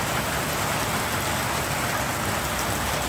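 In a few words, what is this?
rain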